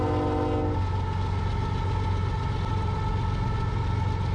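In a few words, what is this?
train horn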